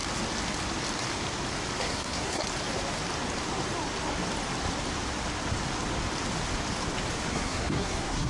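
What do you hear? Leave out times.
Steady rushing of river water spilling over a low weir in a narrow concrete channel.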